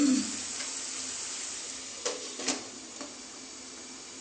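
Grated bottle gourd and prawns sizzling in a kadai, with a steady frying hiss. A knock sounds at the start, then a glass lid is set on the pan with two clinks a little after two seconds in and a lighter tap soon after.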